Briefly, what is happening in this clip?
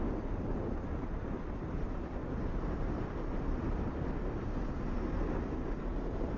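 Steady rush of wind over the rider's microphone, mixed with the engine and road noise of a KTM Duke 390 single-cylinder motorcycle being ridden at speed.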